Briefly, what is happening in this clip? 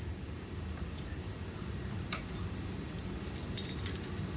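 Light metallic clinks and jingles of hand tools, a pipe wrench and locking pliers, being fitted onto a steel drive shaft clamped in a bench vise, over a steady low shop hum.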